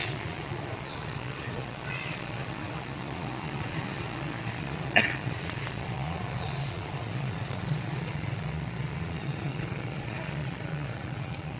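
Outdoor background with a steady low hum, a short high chirping call twice, and one sharp click about four and a half seconds in.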